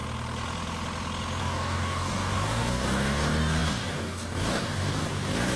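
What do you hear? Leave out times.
Off-road competition vehicle's engine revving up and down in long swells.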